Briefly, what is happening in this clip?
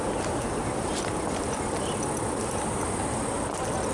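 A hiker's footsteps on stone trail steps.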